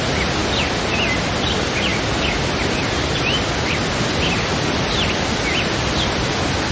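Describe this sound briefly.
Waterfall pouring into a pool: a steady, even rush of falling water.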